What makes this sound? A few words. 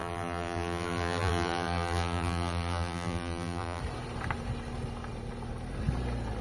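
car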